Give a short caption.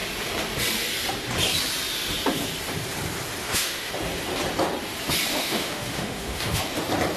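Pneumatic piston filling and screw-capping machine running.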